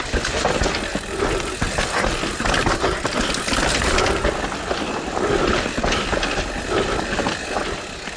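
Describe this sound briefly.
Mountain bike riding fast over a rough dirt trail: tyres on dirt and rocks, and the chain and frame rattling with irregular knocks over bumps, over a steady low rumble of wind on the microphone.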